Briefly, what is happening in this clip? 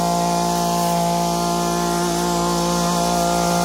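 Husqvarna 322L two-stroke trimmer running at a steady speed with its steel blade spinning, the engine note holding one even pitch throughout.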